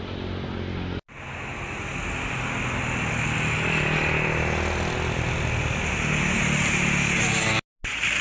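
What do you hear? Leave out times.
Water from a fountain spout pouring and splashing into a garden pond, a steady rushing splash. Before it there is a lower rumble that grows louder. The sound breaks off briefly at each cut.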